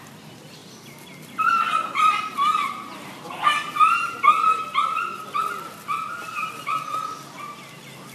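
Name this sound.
dog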